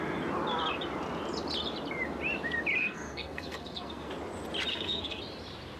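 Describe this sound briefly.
Small garden birds chirping in short, scattered calls and quick little pitch glides over steady outdoor background noise.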